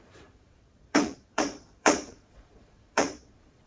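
Four short, sharp taps of a stylus on the glass of a touchscreen whiteboard, the first three about half a second apart and the last about a second later.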